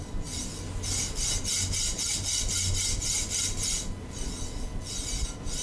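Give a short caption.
Ball-bearing carriage of a 3D printer's oiled steel linear rail slid back and forth by hand, giving a gritty rasp with each stroke.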